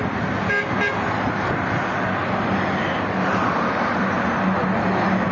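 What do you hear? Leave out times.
Steady, dense road traffic: a continuous rush of tyres and engines from cars and lorries passing along a multi-lane highway below.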